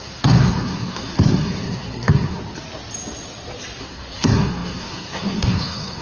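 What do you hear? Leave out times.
Basketball bouncing on a gym court: about six irregularly spaced bounces, each echoing around the hall, with a few short, faint high squeaks between them.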